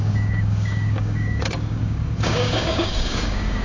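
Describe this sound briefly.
A 2007 Toyota Corolla's 1.8-litre four-cylinder engine running with a steady low hum, with the number one spark plug replaced by a pressure transducer and that cylinder's injector unplugged.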